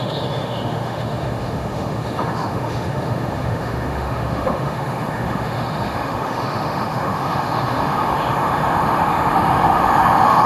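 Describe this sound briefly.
Northern Class 156 Sprinter diesel multiple unit approaching on the near track.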